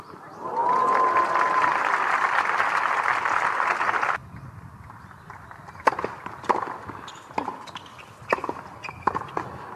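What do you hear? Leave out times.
Professional tennis rallies.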